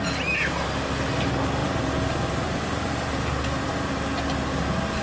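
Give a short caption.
Komatsu PC130 excavator's diesel engine running steadily as the machine travels on its steel tracks.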